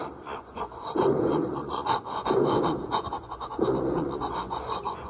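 A man panting heavily close to the microphone, a loud breath about every second and a quarter, with small clicks between the breaths.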